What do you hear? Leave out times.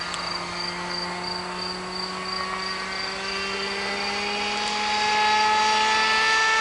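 Radio-controlled model F-16 with a Speed 600 electric motor flying overhead, its motor whine steady in pitch.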